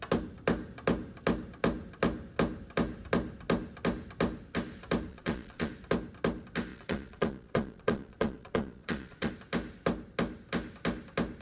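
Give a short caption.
Hammer tapping a knockdown punch against a 2021 Silverado's aluminum liftgate, working the metal down around a glue-pull tab in paintless dent repair.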